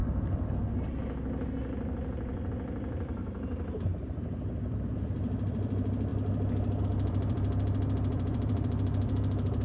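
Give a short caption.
Panasonic NA-F70G5 top-loading washing machine on its spin cycle.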